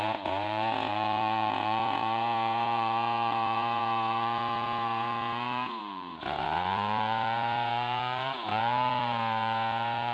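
A large Stihl chainsaw running at high revs with its bar buried in the trunk of a big medang tree, sawing into the wood. The engine note holds steady, briefly drops and picks up again twice, and dips slightly once more near the end.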